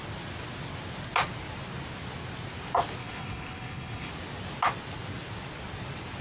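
Three sharp clicks of a computer pointer button, about a second and a half to two seconds apart, in an otherwise near-silent room.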